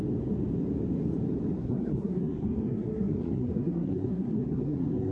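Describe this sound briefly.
Steady low roar of a jet airliner in cruise heard from inside the cabin by a window seat: engine and airflow noise, even and unbroken.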